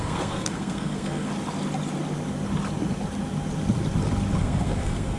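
Steady low engine drone from a distant motor, running evenly throughout, over a light background hiss.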